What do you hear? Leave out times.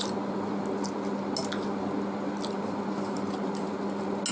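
Eating sounds of chowmein noodles.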